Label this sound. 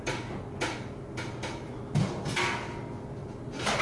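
brewing kettle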